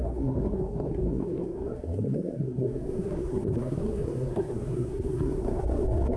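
Boat engine hum heard underwater, muffled by the water: a steady drone whose pitch wavers and slides for about a second, two seconds in, with a few sharp clicks later on.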